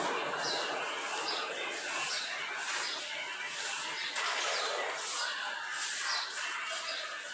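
A small bird chirping over and over, short high chirps about every half second.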